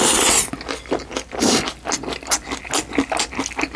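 A person slurping a mouthful of chewy jjolmyeon noodles, a short loud hiss at the start and again briefly near the middle, then chewing with mouth noises as a quick run of wet clicks.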